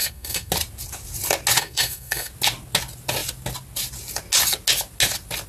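A deck of tarot cards being shuffled by hand: a run of short, irregular card snaps, a few each second.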